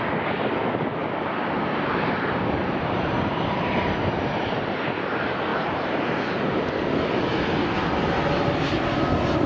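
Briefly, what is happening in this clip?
Airbus A330-200 twin-engine jetliner passing low overhead on final approach with its gear down.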